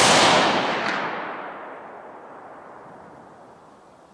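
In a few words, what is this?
rifle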